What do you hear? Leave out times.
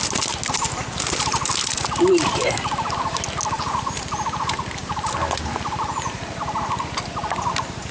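Wet cast net and fish being handled as the fish are picked out of the mesh by hand: irregular bursts of rustling, crackling and pats.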